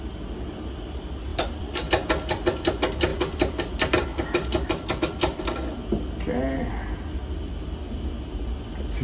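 A one-ton arbor press being worked: a single metallic click, then a quick, even run of clicks, about six a second, for three to four seconds.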